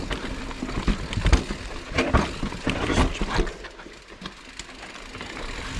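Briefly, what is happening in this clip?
Giant Reign 29 full-suspension mountain bike rolling down rocky dirt singletrack: tyres crunching over dirt and stones, with a constant clatter of sharp knocks and rattles from the frame, chain and suspension over a low rumble.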